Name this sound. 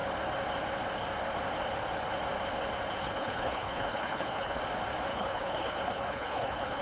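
diesel railcar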